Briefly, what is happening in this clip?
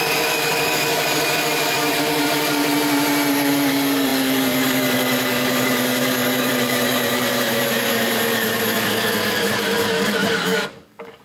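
Milwaukee M12 12V brushed drill/driver running against a dyno brake: a steady motor and gearbox whine whose pitch sinks slowly as the load rises and the speed drops.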